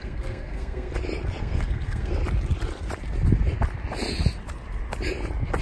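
A runner's shod footsteps thudding on grass at a run, with thumps from the hand-held camera bouncing along.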